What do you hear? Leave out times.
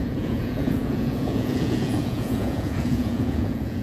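Double-stack intermodal container train passing: a steady rumble and rattle of the well cars and their wheels running over the rails, with no horn.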